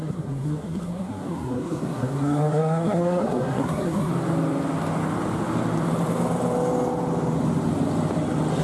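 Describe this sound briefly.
Several lowered custom cars with loud exhausts revving and driving off one after another, their engine notes repeatedly rising and falling.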